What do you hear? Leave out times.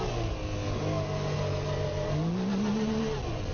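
Supercharged Yamaha YXZ1000R side-by-side's three-cylinder engine under way, revving up and dropping back again and again as it shifts through the gears.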